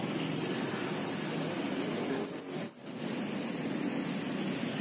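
Steady roadside traffic noise, dipping briefly about two and a half seconds in.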